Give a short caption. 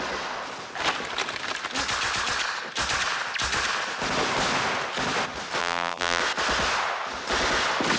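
Battle gunfire from a war-film soundtrack: rapid bursts of automatic fire mixed with single shots, dense and loud throughout.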